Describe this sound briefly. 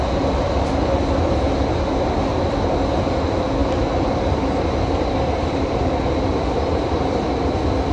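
Doha Metro driverless train running at speed through a tunnel, heard from inside the car: a steady rumble of the running train with a constant faint high whine over it.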